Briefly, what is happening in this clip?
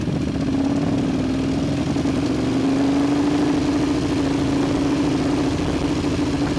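Ducati 1098 sportbike's L-twin engine running at highway speed.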